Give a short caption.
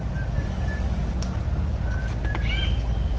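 Forest ambience: a bird gives a run of short whistled notes.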